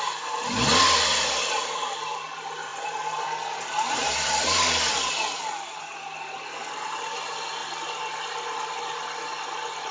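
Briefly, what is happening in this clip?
1997 Nissan Sentra's 16-valve four-cylinder engine running just after a hard start on a newly fitted starter.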